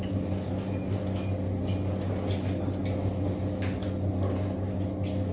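A steady machine hum, with scattered light clicks and rustles.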